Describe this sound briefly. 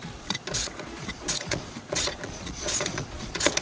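Hand ratchet clicking in short, irregular strokes as it works a very tight seat belt anchor bolt, one held by thread locker.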